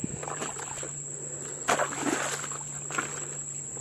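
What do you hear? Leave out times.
A hoe scraping and chopping into wet soil and mud: a few scattered scrapes and dull strikes.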